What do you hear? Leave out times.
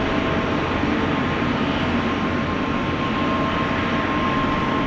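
Jet aircraft engines running on an airport apron: a steady rushing noise with two steady whining tones.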